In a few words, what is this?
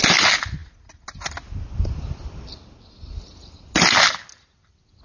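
rifle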